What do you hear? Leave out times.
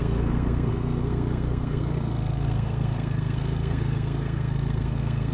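Honda Rancher 350 ATV's single-cylinder engine running steadily as the four-wheeler is ridden, with a deep even hum.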